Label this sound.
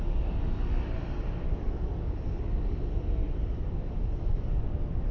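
turboprop engine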